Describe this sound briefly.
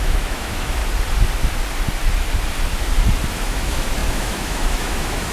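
Ocean surf breaking and washing up over a sandy beach: a steady rushing noise with a deep rumble underneath.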